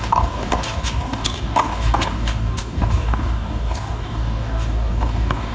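Handball rally on a concrete court: a string of sharp smacks as the small rubber ball is struck by hand and rebounds off the wall and ground, most of them in the first two seconds, over a steady low rumble.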